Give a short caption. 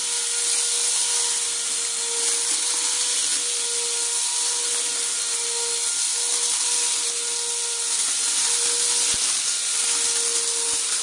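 Upright vacuum cleaner running steadily over carpet with a constant whine, picking up debris with a few sharp crunches now and then.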